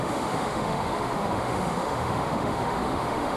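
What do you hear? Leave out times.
Diesel multiple unit engines idling at a station platform: a steady low rumble with a hum of engine tones.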